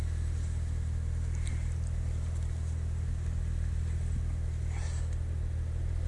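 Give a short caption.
Porsche 911 Turbo S twin-turbo flat-six idling steadily with a low, even drone.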